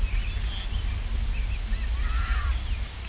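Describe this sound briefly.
Wind buffeting the microphone in an open field, a steady low rumble, with faint short high calls from a distance now and then.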